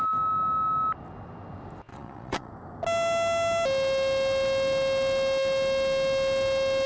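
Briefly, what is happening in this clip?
Radio dispatch two-tone sequential paging tones alerting units.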